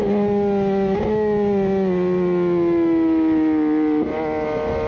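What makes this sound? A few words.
motorcycle engine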